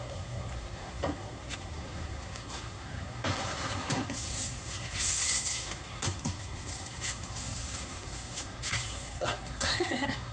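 A spatula scraping and clicking against a stainless steel frying pan as it is worked under a cooking pancake, then two sharp knocks about eight and a half seconds in as the pancake is flipped. A steady low hum runs underneath.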